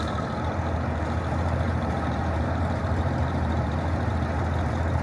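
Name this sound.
combine harvester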